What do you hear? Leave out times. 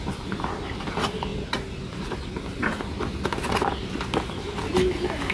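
A small cardboard product box being handled and opened by hand.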